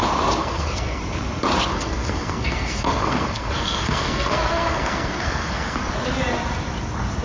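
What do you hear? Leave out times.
Tennis rally: a serve.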